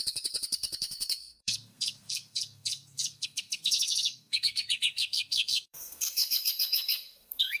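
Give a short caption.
Songbird singing loud, high-pitched phrases of very rapid repeated notes, dense fast-fire trills and chatters, broken by short pauses.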